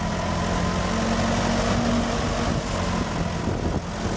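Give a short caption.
Ford 755A loader tractor's four-cylinder diesel engine running steadily, its pitch wavering up and down as the front loader raises and lowers the bucket.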